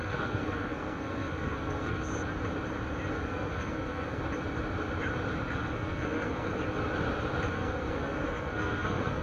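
Motorcycle engine running steadily while riding along at cruising speed, mixed with constant wind and road noise on the bike-mounted microphone, with a steady hum throughout.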